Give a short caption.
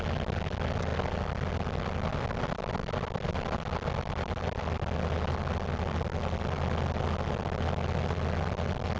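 Steady engine drone and tyre and wind noise of a car cruising at road speed, heard from inside the moving car.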